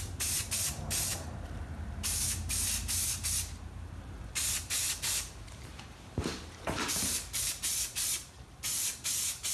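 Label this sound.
spray paint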